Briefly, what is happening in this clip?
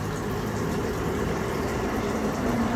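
Steady rushing of running tap water mixed with road traffic at a roundabout.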